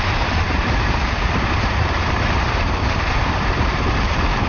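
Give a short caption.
Freefall wind rushing over a skydiver's helmet-camera microphone: loud and steady, heaviest in the low end.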